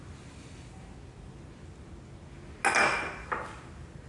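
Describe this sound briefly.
Spoon and small glass bowls clinking and knocking as they are handled on a kitchen counter.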